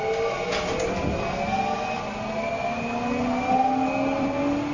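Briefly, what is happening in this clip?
Tokyo Metro Series 06 train's Toshiba IGBT-VVVF inverter and traction motors whining as it accelerates, several tones rising slowly in pitch together.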